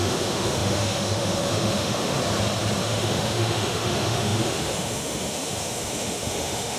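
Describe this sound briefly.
Steady jet airliner noise.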